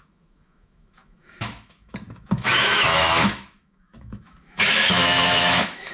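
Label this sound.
power drill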